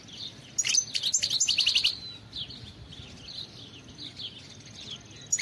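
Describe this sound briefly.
European goldfinch singing.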